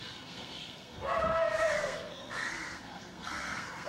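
A crow cawing: a few harsh calls, starting about a second in, the first the loudest and longest.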